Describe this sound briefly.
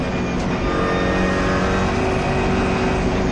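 Ford Fiesta EcoBoost race car engine heard from inside the cabin under track driving. It holds steady revs.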